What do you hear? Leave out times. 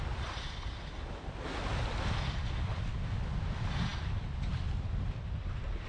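Wind buffeting the microphone over the rush of sea water along the hull of a sailing yacht under way.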